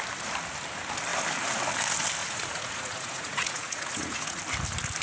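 Steady rain falling on the pond and wet pavement, with water splashing and trickling as a keep net full of fish is hauled out of the water.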